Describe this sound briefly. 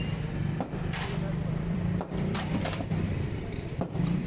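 Concrete being smashed with hammer blows, chunks cracking off and clattering down, several blows in a row. A steady low hum runs underneath.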